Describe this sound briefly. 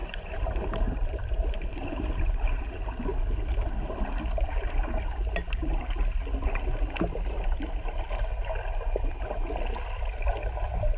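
Muffled underwater water noise picked up through a GoPro's waterproof housing: a steady low rumble.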